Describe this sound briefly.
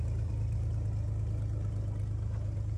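1944 Willys jeep's four-cylinder Go-Devil flathead engine running under load as the jeep climbs a dirt trail. It pulls steadily.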